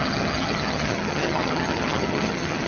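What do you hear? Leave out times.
Mack automated side-loader garbage truck, its diesel engine running at a steady level while its arm picks up and lifts a wheeled trash cart to empty it into the hopper.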